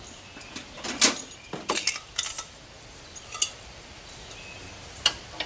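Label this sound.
gear handling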